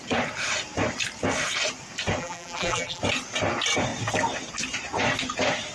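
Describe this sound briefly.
A person eating close to the microphone: wet chewing, lip-smacking and mouth clicks as he eats watery fermented rice (pakhala bhat) by hand, with squelches of the soaked rice being squeezed in the bowl.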